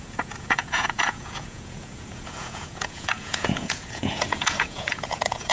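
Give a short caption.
Irregular small clicks and taps from hands handling the parts of a Daisy Powerline 340 BB pistol and its small metal screws.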